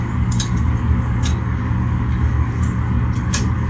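A few faint, sharp metal clicks and ticks as a small sheet-metal patch gripped in locking pliers is shifted into place against the car's firewall, over a steady low hum.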